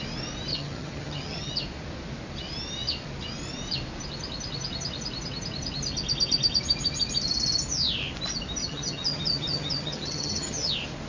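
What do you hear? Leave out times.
Caged mixto, a canary crossed with a wild finch, singing.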